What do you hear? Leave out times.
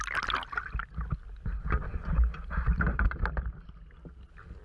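Sea water sloshing and splashing around a waterproof action camera at the surface and just under it, with irregular knocks and a low rumble.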